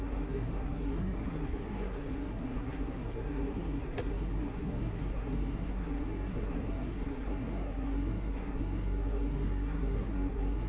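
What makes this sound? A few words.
train air conditioning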